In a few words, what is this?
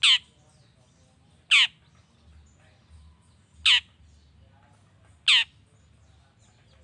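shrike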